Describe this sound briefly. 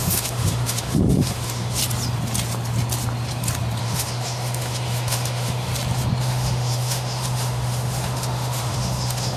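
Footsteps squelching along a wet, muddy grass path at a walking pace, over a steady low hum.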